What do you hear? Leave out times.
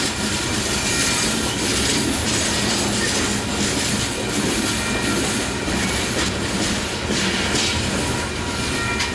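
Loaded or empty coal cars of a long freight train rolling steadily past at close range: a continuous rumble of steel wheels on rail with clickety-clack from the rail joints. A thin, steady, high squeal from the wheels runs over it.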